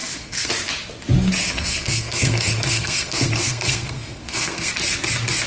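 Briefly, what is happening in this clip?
A series of short, irregular rubbing and hissing strokes close to the microphone as long hair is misted from a plastic spray bottle and worked through by hand.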